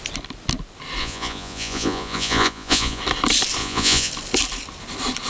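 Handling noise from a handheld camera being turned around: irregular rustling, rubbing and knocking on its microphone, busiest about halfway through.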